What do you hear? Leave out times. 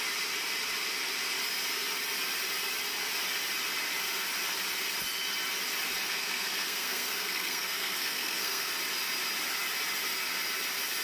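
Band sawmill running steadily, its blade sawing through a large log with an even, unbroken whining hiss.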